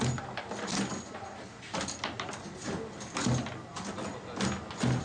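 Foosball game in play on a wooden table: metal rods sliding and rattling, and plastic players striking the ball. The result is irregular sharp knocks and clacks, several a second.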